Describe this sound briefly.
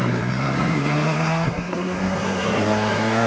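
Vehicle engine accelerating through the gears.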